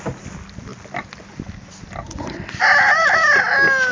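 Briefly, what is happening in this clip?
Four-week-old piglets rooting and shuffling with scattered small clicks and rustles.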